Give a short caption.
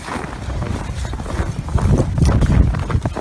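Footsteps crunching through deep, fresh snow, irregular steps, over a steady low rumble on the microphone.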